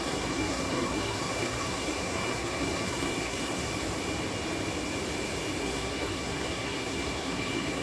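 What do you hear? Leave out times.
Antonov An-124's four D-18T turbofan engines running at taxi power.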